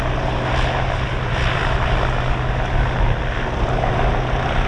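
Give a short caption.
A Piper PA-31 Chieftain's twin turbocharged six-cylinder Lycoming piston engines and propellers running steadily at low taxi power.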